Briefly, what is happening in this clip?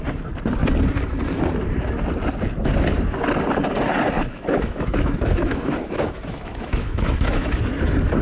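Mountain bike ridden fast down a dirt jump trail: steady wind rush on the microphone and tyre noise, with frequent rattles and knocks from the bike over bumps and jump landings.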